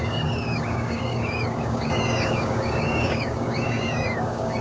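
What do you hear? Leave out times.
Peregrine falcon chicks begging while being fed.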